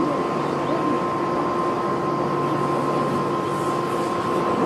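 Steady hum and rush of air from the blower on a homemade coal forge, with a constant motor whine; no hammer blows.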